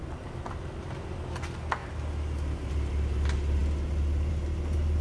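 A car engine running low and steady, coming in just after a sharp click about one and a half seconds in and stopping abruptly shortly before the end, as the car pulls up and is switched off. Faint scattered ticks sound throughout.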